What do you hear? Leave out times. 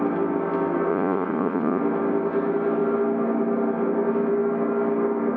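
Electric guitar played with a bow, sustaining a loud, gong-like drone of many layered steady tones.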